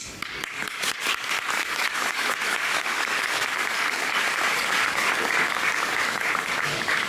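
Audience applauding: a few separate claps, quickly thickening into steady applause that stops near the end.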